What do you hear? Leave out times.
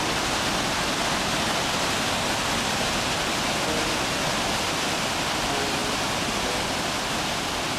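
Steady, unbroken rushing noise of a large waterfall.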